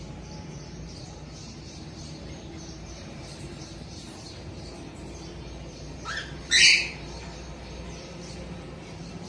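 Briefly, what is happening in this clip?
Cockatiel chirping a few times.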